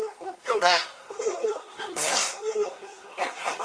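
Baby laughing in short repeated bursts while being nuzzled and played with, with a couple of louder breathy squeals.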